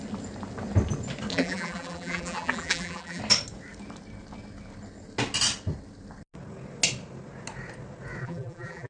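Thick chana dal payasam bubbling in an open aluminium pressure-cooker pot, with scattered sharp pops and clinks over a low steady simmer; the loudest cluster of pops comes a little past the middle.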